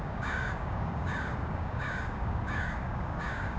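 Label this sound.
crow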